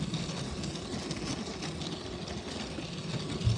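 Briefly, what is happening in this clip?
A Lego electric toy train's motor whirring and its wheels rolling on plastic track, heard from on board the train.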